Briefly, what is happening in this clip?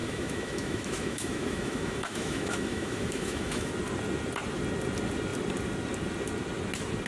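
Cleaver chopping on a cutting board.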